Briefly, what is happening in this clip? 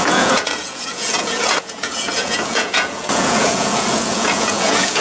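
Hot oil sizzling in a steel frying pan as chopped vegetables fry, with a steel ladle stirring and scraping against the pan in scattered clicks and clinks.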